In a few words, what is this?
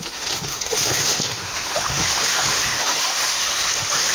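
water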